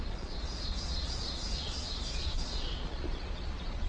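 A small songbird singing a rapid series of high, down-slurred notes for about two and a half seconds, then a few fainter notes, over a steady low rumble.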